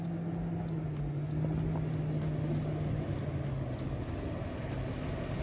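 Diesel engine of a Super C motorhome on an International truck chassis, running steadily as the coach rolls slowly in at low speed; its low hum drops a little in pitch about halfway through as it slows.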